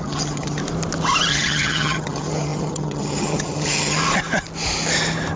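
A steady low motor hum at one unchanging pitch, with two short bursts of hissing noise, one about a second in and one about three and a half seconds in. A voice starts just at the end.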